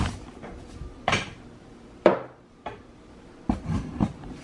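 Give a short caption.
Irregular knocks and clatters of household handling.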